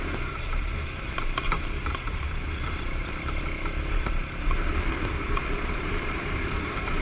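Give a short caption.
Dirt bike engine running under way, heard from the rider's helmet camera with heavy, steady wind rumble over the microphone.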